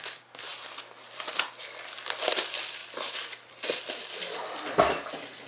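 Clear plastic shrink wrap being peeled off a trading-card box and crumpled, crackling in irregular bursts, with a dull knock about four and a half seconds in.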